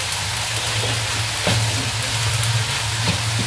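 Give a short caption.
Fried rice with vegetables sizzling steadily in a wok while it is stirred and turned with a wooden spatula. A few sharp knocks, about five in all, come from the spatula striking the pan.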